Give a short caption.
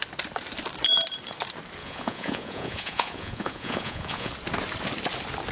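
Footsteps and field-gear handling on dry, leaf-littered ground: scattered clicks, scuffs and knocks as a mortar aiming stake is set into the earth.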